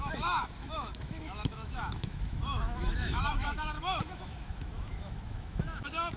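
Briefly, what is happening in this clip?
Footballers shouting short calls to each other across the pitch during a passing drill. The ball is kicked with sharp thuds several times, over a steady low rumble of wind on the microphone.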